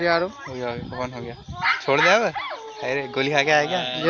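People's voices talking and calling out, with a long rising-and-falling exclamation about two seconds in.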